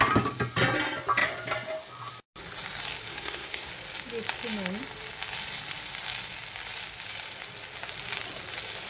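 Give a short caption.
Flat beans and fried brinjal sizzling in hot oil in a metal karahi.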